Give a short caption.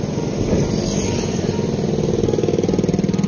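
Small motorcycle engines of traffic running steadily close by, with a fast, even pulsing.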